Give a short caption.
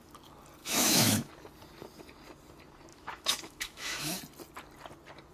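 A man slurping bibim-myeon noodles.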